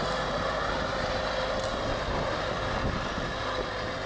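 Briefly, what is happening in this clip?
Tümosan tractor's diesel engine running steadily under load while pulling a tiller through the soil.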